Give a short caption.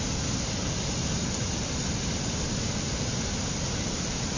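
Steady rush of fast-flowing water.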